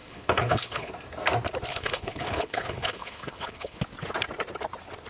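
Small cordless screwdriver whirring in short bursts, mixed with clicks and knocks of screws and cables being handled at an inverter's battery terminals.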